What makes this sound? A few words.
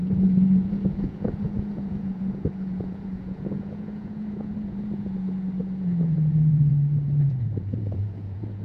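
jet ski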